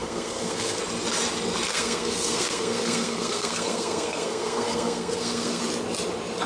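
Necktie fabric rustling in short soft swishes a few times as it is looped and pulled by hand, over a faint steady buzzing hum.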